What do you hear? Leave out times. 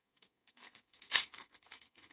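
Foil wrapper of a Topps baseball card pack being torn open and crinkled, in an irregular run of crackling, rustling bursts.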